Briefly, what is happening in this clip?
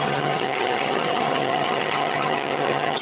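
Bench drill press running steadily with a constant motor hum while its bit drills through square steel tubing, interrupted briefly a few times.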